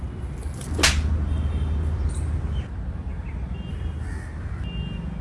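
A crow caws once, about half a second in, over a steady low outdoor rumble, with a few faint high chirps later.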